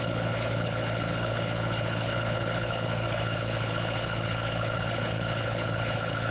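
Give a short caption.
International 2424 tractor's four-cylinder diesel engine idling steadily.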